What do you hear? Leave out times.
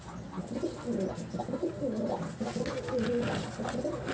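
Four-week-old young pigeons cooing in low, wavering calls, with a few short rising squeaks and occasional wing flaps.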